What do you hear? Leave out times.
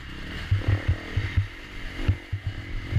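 Off-road dirt bike engine running at changing revs, heard from a camera riding along, with irregular knocks and clatter over rough ground.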